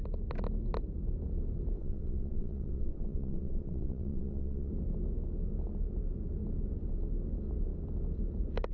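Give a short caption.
Car driving along a road, heard from inside the cabin: a steady low rumble of engine and tyres.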